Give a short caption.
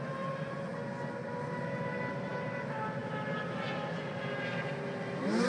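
Several snowmobile engines running hard as the sleds race across open water.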